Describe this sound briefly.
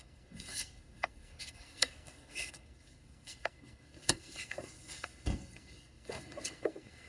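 Thin metal tools scraping and clicking inside a metal dipstick tube, probing for a broken-off dipstick stuck inside: a run of irregular sharp clicks.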